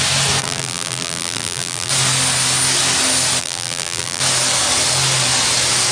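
Case pulling tractor's engine held at full throttle while hauling a weight-transfer sled: a steady, even engine drone with a high, steady turbocharger whistle above it.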